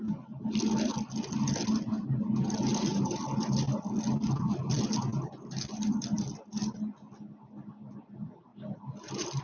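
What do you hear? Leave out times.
Many strands of turquoise stone beads clicking and rattling against one another as they are handled and shaken.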